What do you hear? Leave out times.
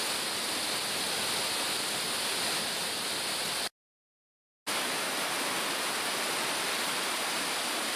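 Mountain stream water rushing and cascading down rock slabs and small falls close by, a loud steady rush.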